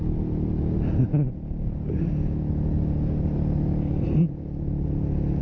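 Motorcycle engine running at a steady note while riding, heard on board.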